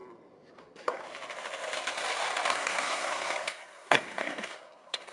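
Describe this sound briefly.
Skateboard wheels rolling on concrete and pavers, with sharp clacks of the board popping and landing several times.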